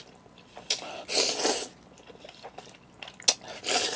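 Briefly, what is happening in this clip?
Eating jjajangmyeon noodles with chopsticks from a bowl held up to the mouth.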